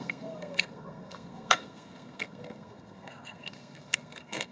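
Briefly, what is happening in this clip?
Small plastic and metal clicks and clacks from a diecast toy garbage truck's Curotto-Can grabber arm and a little toy trash cart being handled.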